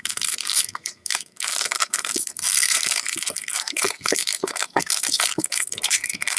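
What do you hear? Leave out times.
Foil Yu-Gi-Oh booster-pack wrapper being twisted and torn open by hand: a run of irregular crinkles and crackles with brief pauses.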